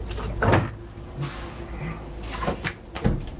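A door being opened and shut, several clunks and knocks, as the fridge is opened to take out milk.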